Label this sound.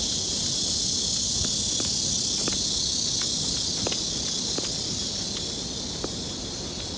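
footsteps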